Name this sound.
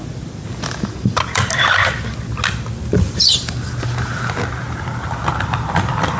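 toy car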